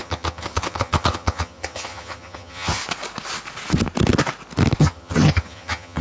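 Pages of an old paper album riffled and handled close to the microphone: a quick run of sharp ticks, then louder rustling and rubbing from about two and a half seconds in, and a few more ticks near the end.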